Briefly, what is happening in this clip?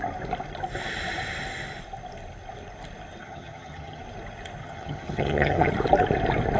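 Scuba diver breathing through a regulator underwater.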